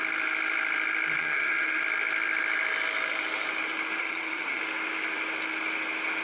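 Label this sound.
excavator engine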